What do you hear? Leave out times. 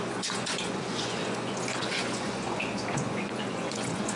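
Scattered soft clicks and wet taps of a spoon scooping minced fish filling from a plastic tub and packing it into a milkfish skin, over a low steady hum.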